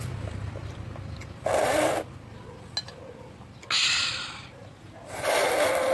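A boy eating: short noisy breaths and slurps as he sips soup from a spoon. The longest one comes near the end, and there is a single click about three seconds in.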